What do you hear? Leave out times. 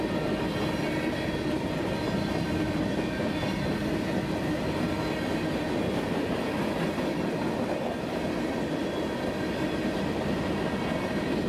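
Covered hopper cars of a passing freight train rolling by at trackside: steel wheels on rail making an even, unbroken rumble with faint steady tones ringing through it.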